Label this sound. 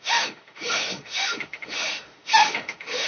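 hacksaw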